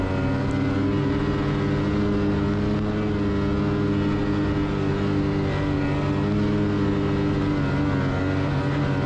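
2022 Lynx Boondocker snowmobile under way, heard from on the sled: its engine running at a nearly steady speed with an even, constant pitch.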